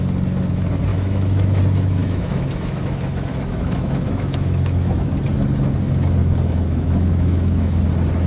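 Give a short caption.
A vehicle driving slowly through a flooded street, heard from inside the cabin: a steady low engine hum with the wash of floodwater around the vehicle.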